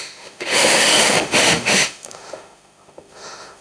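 Cordless drill drilling out a mounting hole in a snowmobile's tunnel: a sharp click right at the start, then a burst of about a second and two short bursts of drilling.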